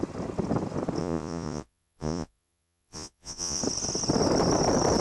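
Cabin noise of a Piper J-3 Cub in flight, its 65-horsepower Continental A-65 engine and the wind making a steady rush that drops out to silence several times in the first few seconds. From about four seconds in it comes back louder and steady, with a thin high whine on top.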